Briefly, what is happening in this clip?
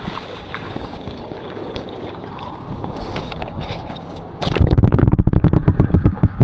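Water sloshing and gurgling around a waterproof camera held under the surface of shallow water.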